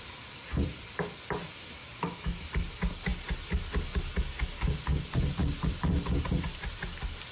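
Chef's knife chopping parsley on a wooden cutting board: a run of irregular knocks of the blade hitting the wood, starting about half a second in and quickening to about four a second, over a faint steady sizzle of food frying in a pan.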